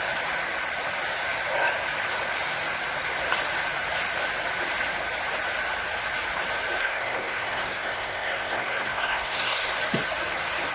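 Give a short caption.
A steady chorus of tropical forest insects: a continuous shrill, high-pitched buzzing that does not change, with a few faint short sounds over it here and there.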